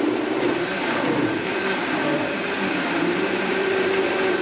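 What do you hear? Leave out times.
Countertop blender running, puréeing cucumber and leafy greens into a green smoothie.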